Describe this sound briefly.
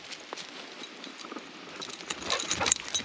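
Dog on a leash walking over leaf litter.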